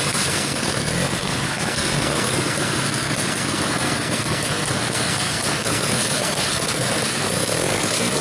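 Trials motorcycle engine running at low revs as the bike is ridden through a rocky stream section, with short blips of throttle, and revs rising sharply near the end.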